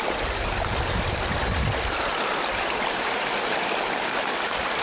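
Steady rushing of running water, with a low rumble in the first two seconds.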